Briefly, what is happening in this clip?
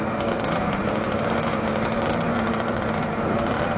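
Several vintage racing motorcycle engines running together as the bikes roll slowly past, their pitches rising and falling.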